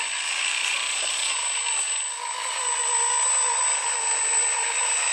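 Electric drive motor and gearbox of a homemade radio-controlled 6x6 farm truck whining as it crawls over loose dirt under a load of sacks, the pitch wavering gently as the load changes.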